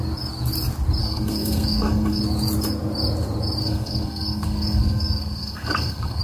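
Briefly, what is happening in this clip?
Crickets chirping in a steady, even pulse over a faint low hum, with faint intermittent scraping and clicking of a tool on wood as dried glue is scraped off a wooden chair leg; one short louder scrape comes late on.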